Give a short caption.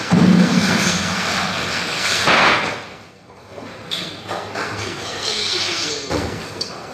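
Whole bonito being laid on and lifted off the steel platform of a weighing scale, giving thuds and knocks over steady room noise.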